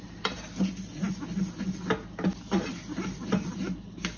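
Honey-butter glaze simmering in a small saucepan, with many small irregular pops and bubbles and soft scrapes of a wooden spoon stirring it. The bubbling is thickening the glaze.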